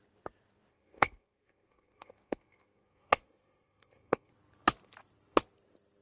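J. Adams MOD survival knife, a large fixed-blade chopping knife, striking into a log: about eleven sharp chops on wood at an uneven pace, roughly one or two a second.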